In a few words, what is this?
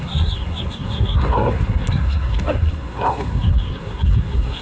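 chicken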